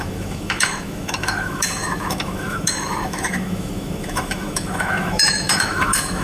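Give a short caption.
A metal teaspoon stirring tea in a ceramic cup, clinking against the cup's sides in irregular light taps.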